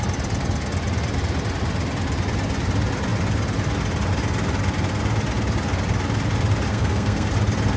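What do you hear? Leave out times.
New Holland CR9060 combine harvesting wheat at close range: the steady running din of its engine and header working through the crop.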